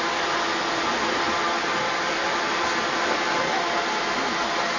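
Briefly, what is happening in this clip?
Savannahlander diesel railmotor running along the track, heard from inside the cab: a steady engine hum with a few held tones over an even rushing noise from the running gear.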